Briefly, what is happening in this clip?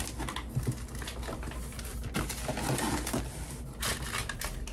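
Plastic-wrapped packages crinkling and rustling as they are handled and packed into a storage bin, with scattered light knocks of containers being set down.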